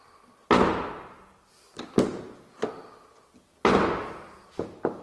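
Chevrolet Camaro car door slammed shut twice, about three seconds apart, each a heavy thud with a long fading tail, with lighter clicks and knocks from the handle and latch between and after. The frameless door glass slaps against its seal as it closes, and the shut is rated a clean sound from a door not yet worn loose.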